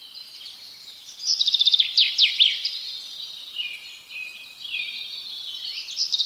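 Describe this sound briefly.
A small songbird singing.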